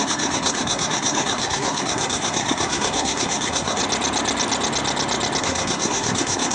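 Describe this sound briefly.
End mill taking a roughing cut in Ampco 18 aluminium bronze on a milling machine: a steady cutting buzz with a rapid, even pulsing from the cutter's teeth biting the metal.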